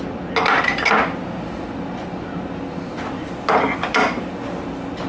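A metal spoon clinking against a glass baking dish and glass bowls while mayonnaise is spread. There are two quick clusters of clinks, about half a second in and again about three and a half seconds in.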